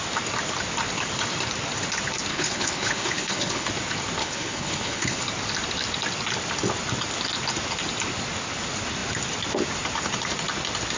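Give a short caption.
European badger eating chips: irregular quick clicks of chewing and biting at close range, over a steady hiss.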